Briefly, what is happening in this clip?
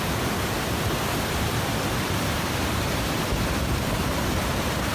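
Steady roar of a large, high-volume waterfall, heard from near its base and brink, with deep rumble and hiss together.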